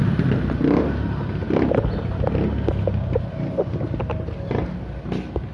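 Small motorcycle with an Apido aftermarket exhaust, its pipe joint welded instead of fitted with the stock elbow, running as it rides away, its exhaust note fading. Scattered light clicks and knocks over it.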